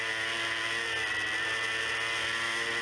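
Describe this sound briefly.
Stock 2018 Yamaha R6's 600 cc inline-four engine at racing revs.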